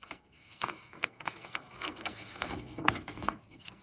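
Paper instruction leaflet rustling as it is handled and unfolded: a run of irregular crisp rustles and crinkles starting about a quarter second in.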